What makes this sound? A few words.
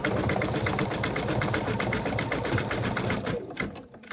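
embroidery machine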